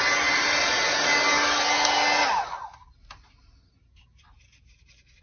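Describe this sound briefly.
Handheld electric craft heat tool blowing hot air to dry wet watercolor paint.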